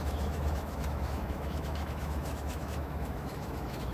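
Small hand brush scrubbing a lathered rubber tyre sidewall: quick, repeated scratchy rubbing strokes over a steady low hum.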